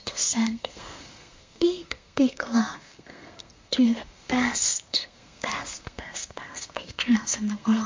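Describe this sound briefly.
A woman whispering close to a microphone, her soft breathy syllables broken by brief half-voiced sounds and small sharp clicks.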